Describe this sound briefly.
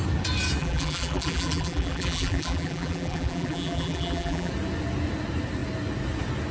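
Street background: steady traffic rumble.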